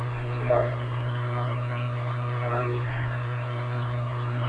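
Steady low electrical mains hum picked up by a webcam microphone, with a few faint, brief murmurs of a voice.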